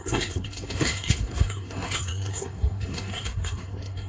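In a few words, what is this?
metal clinks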